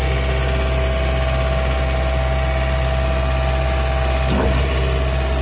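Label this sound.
skid steer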